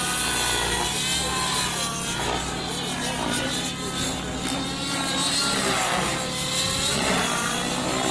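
Nitro-powered RC model helicopter's two-stroke glow engine and rotors whining in flight, the pitch rising and falling again and again as the engine and blades are worked through manoeuvres.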